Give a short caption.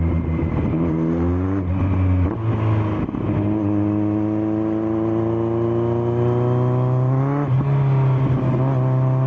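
Kawasaki Z900's inline-four through an SC-Project S1 GP slip-on exhaust, ridden hard. The engine note climbs in pitch through each gear and drops sharply at every shift, over and over, with a few stretches where it falls away as the throttle closes.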